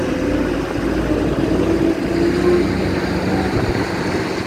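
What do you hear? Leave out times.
Caterpillar 336 hydraulic excavator's diesel engine running steadily under load as it digs and loads a dump truck, with small shifts in pitch and a few faint clicks.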